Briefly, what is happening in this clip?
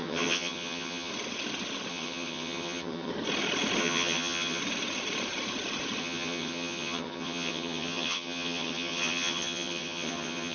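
A wooden workpiece spinning on a running lathe, with a continuous scraping and rasping against the wood and a few brief breaks.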